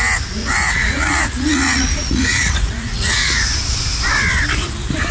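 Crows cawing over and over, a short harsh caw about twice a second, with fainter low sounds underneath.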